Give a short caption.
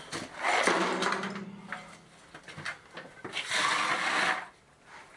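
Old rubble and dry nest debris being scraped off a stone-and-plaster ledge with a metal hand tool. It comes as scattered clicks and knocks.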